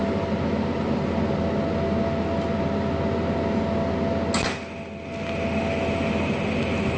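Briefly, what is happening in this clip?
TIG welder striking its arc on a steel hinge: a steady hum.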